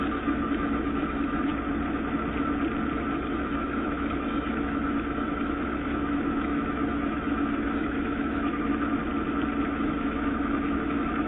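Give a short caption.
Electric wood lathe running steadily with a constant motor hum, while an aluminium oxide abrasive strip is held against the spinning wooden workpiece, adding a sanding hiss.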